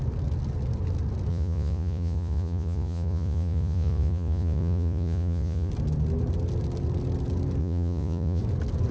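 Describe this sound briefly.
Car engine heard from inside the cabin through a loud exhaust that lacks a proper muffler, its note climbing, holding and dropping several times with the throttle, over a steady rumble of tyres on the wet road.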